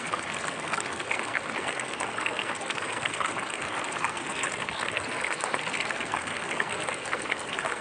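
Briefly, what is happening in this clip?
Mountain stream flowing steadily: a continuous rush of splashing, trickling water.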